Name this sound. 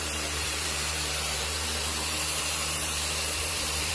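spray can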